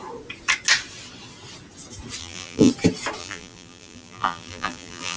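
Whiteboard being wiped clean with an eraser: a few short, faint rubbing strokes against the board.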